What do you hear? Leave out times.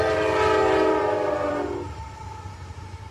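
Norfolk Southern diesel locomotive's air horn sounding one long blast of several notes at once.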